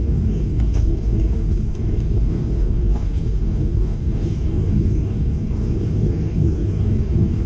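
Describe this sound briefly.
Steady low rumble inside the cabin of a Ryanair Boeing 737-800, with its CFM56-7B engines running.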